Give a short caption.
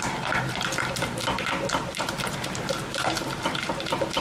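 Silicone spatula stirring and scraping thick caramel filling around a stainless steel pot: soft scrapes and small clicks against the pot.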